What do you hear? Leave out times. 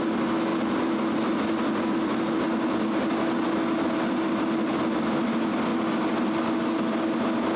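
Fire engine's diesel engine running steadily.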